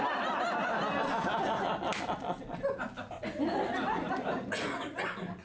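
Theatre audience laughing loudly: a burst of many voices that swells just before and holds for about five seconds, thinning out near the end.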